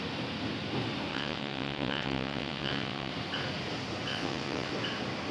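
Machinery running with a steady noise and a short high squeak that repeats evenly, about every three-quarters of a second.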